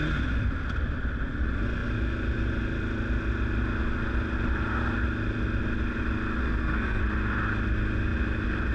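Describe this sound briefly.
Honda CBR1000RR sportbike's inline-four engine running under way.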